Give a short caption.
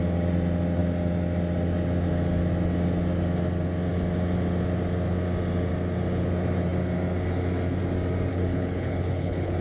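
A 2014 Arctic Cat side-by-side UTV's engine running at a steady cruising speed, a loud, even drone that shifts only slightly in pitch, over a continuous rushing noise.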